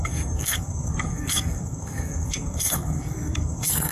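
A ferrocerium fire-steel struck to light a fire: about five short, sharp scrapes roughly a second apart, the last one longer, sending sparks that catch. A steady high-pitched insect trill runs behind.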